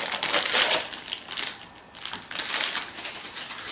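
Crinkling and rustling of packaging as a small cardboard box holding a light socket is handled. The crinkling is dense for about the first second, then breaks into scattered rustles and light taps.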